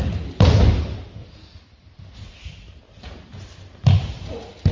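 Bodies thudding onto judo mats as a partner is thrown and takes breakfalls. There are two heavy thuds near the start, the second the loudest, then two more thuds about four seconds in.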